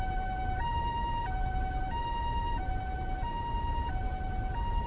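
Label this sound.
ambulance siren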